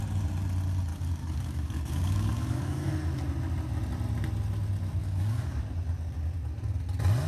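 A car engine idling with a steady low rumble, revved up and back down a few times, with a quick sharp rev near the end.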